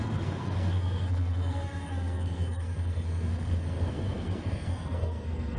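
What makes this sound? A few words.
freight train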